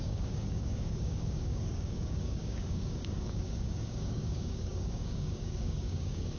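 Steady low rumble of wind buffeting an action camera's microphone outdoors.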